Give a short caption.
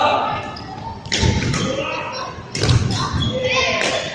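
Badminton rally on a wooden court floor: sharp cracks of rackets striking a shuttlecock.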